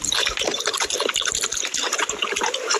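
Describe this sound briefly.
Wet chewing and lip-smacking of someone eating chicken curry with the hands, a dense run of sticky clicks and squelches.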